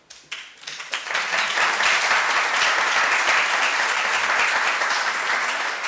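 Audience applause: a few scattered claps, then full applause that builds within about a second, holds steady, and eases a little near the end.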